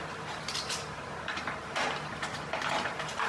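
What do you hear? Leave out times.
Irregular small clicks, taps and rattles of a hard-plastic toy car chassis and small screws being handled, as screws are fitted with a small screwdriver.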